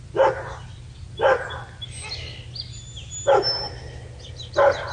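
A dog barking: four single barks, one to two seconds apart, over a steady low hum.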